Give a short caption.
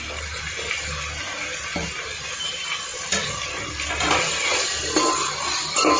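A perforated metal spoon scraping and clinking against a metal pot as sliced tomatoes are stirred into onions, green chillies and herbs frying in oil. The frying sizzles steadily underneath, and the metal rings briefly on some strokes in the later part.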